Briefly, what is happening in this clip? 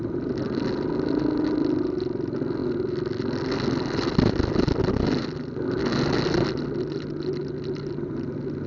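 Street traffic in a slow jam: motorcycle and car engines idling and pulling away close by.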